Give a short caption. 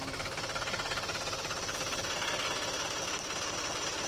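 John Deere diesel tractor engine idling steadily.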